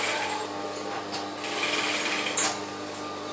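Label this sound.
sewing machine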